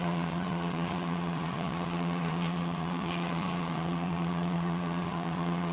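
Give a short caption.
Tokyo Metro Ginza Line 1000-series subway train running through a tunnel, heard from inside the car: a steady rumble of wheels and running noise with a constant low hum.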